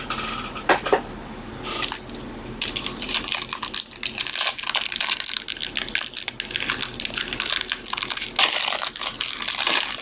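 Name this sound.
card pack wrapper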